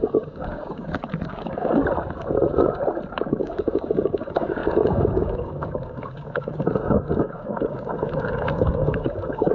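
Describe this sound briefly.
Muffled water sloshing and gurgling, recorded underwater, swelling and fading unevenly with a few sharp knocks.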